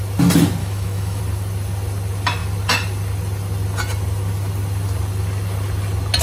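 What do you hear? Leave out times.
A metal spoon knocking and clinking against a cooking pot a few times while dried cassia leaves are stirred into a curry.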